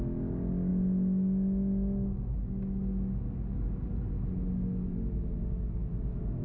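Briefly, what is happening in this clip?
VW Golf GTI TCR's turbocharged four-cylinder engine, heard from inside the cabin, pulling hard with its note climbing slowly and stepping down a few times as it changes gear.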